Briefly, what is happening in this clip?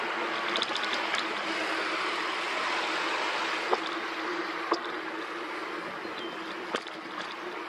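Steady rushing noise of a bicycle being ridden: wind over the microphone and tyres rolling on paving, under a steady low hum.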